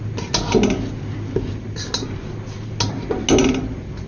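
A cooking utensil knocking and clinking against the pot while ginger-garlic paste fries: about half a dozen short, scattered taps, the loudest near the end, over a low steady hum.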